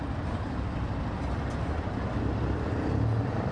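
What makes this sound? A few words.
truck engine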